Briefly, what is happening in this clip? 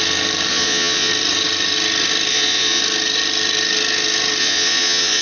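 Wood lathe running while a turning tool cuts across the face of a spinning wooden bowl blank.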